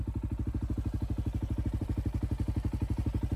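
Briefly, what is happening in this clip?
CFMoto CForce 625 ATV's single-cylinder engine running through a catless stainless-steel exhaust.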